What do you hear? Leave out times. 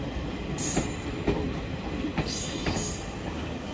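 Old passenger coaches rolling slowly past as the train pulls into the station.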